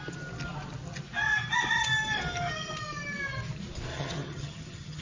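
Roosters crowing: a faint crow at the start, a loud crow about a second in lasting about two seconds and dropping in pitch at the end, and another crow beginning near the end.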